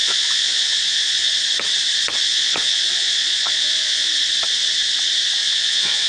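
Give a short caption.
Steady, dense chorus of insects shrilling without pause.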